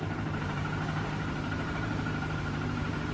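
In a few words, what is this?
engine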